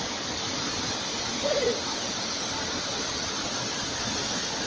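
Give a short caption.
Steady rush of the Urlătoarea waterfall, water falling in cascades onto rock.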